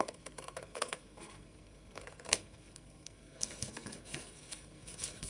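Scissors making a few short, quiet snips trimming a thin strip of gold card, with light rustling of card being handled; the sharpest click comes about halfway through.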